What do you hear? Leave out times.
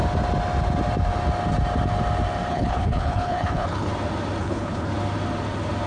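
A Frigidaire oven running with a steady mechanical hum.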